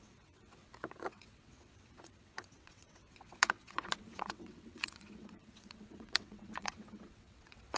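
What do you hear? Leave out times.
Handling a plastic squeeze pouch of stream water and bottles on a wooden camp table: irregular crinkles, rustles and small clicks of plastic and caps.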